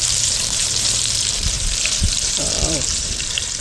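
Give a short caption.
Flour-coated chicken pieces frying in hot oil: a steady, dense sizzle with faint crackles.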